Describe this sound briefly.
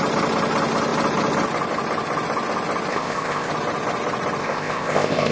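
Swaraj 855 tractor's three-cylinder diesel engine running steadily at idle after engine repairs.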